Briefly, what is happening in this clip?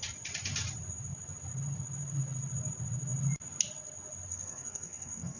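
A cricket chirring in one continuous, unchanging high-pitched tone, with a few light clicks scattered through.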